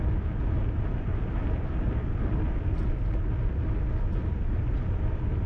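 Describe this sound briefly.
Steady wind rumble on the microphone of a camera carried on an electric bicycle riding along a paved path, mixed with the bike's running noise.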